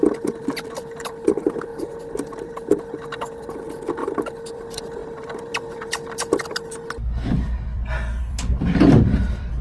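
Rubber hose being worked and forced by hand onto a tight barb fitting: a run of short clicks, creaks and knocks as the hose is twisted and pushed. A steady faint hum lies behind, giving way to a lower hum about six and a half seconds in, and a louder bump comes near the end.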